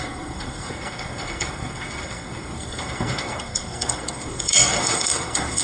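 A cockatiel moving and turning around in a shallow plastic birdbath: light scattered clicks and taps against the dish, with one sharper, louder tap about three quarters of the way through.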